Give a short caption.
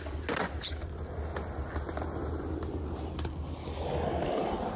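Skateboard wheels rolling on concrete with sharp board clacks and impacts.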